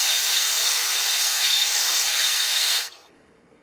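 Dyson Airwrap hair styler with its barrel attachment running: a steady, loud rush of air from its high-speed fan, with a thin high whine over it. It is switched off about three seconds in and cuts out abruptly.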